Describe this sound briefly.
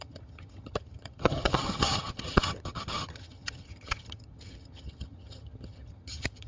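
Footsteps while walking, with scraping and rustling handling noise on the camera.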